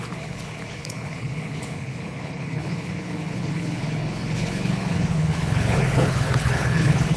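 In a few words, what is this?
motor vehicle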